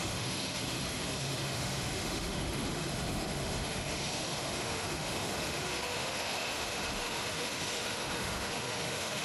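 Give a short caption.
Airbus A320 jet airliner taxiing, its turbofan engines running at taxi power: a steady rushing noise with a high whine held over it.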